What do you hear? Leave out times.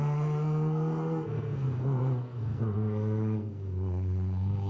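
Renault Clio Sport rally car's engine revving hard under full acceleration. The pitch climbs, falls back and climbs again several times as it shifts gears and lifts off for corners.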